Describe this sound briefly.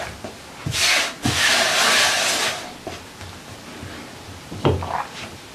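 Hands pressing and patting a soft cookie dough on a floured countertop, with small soft knocks.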